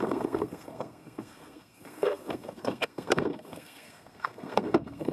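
A Honda Odyssey's plastic inner door trim panel being slid down onto the front door and pressed into position: irregular rubbing and scraping of plastic against the door, with several sharp knocks and clicks.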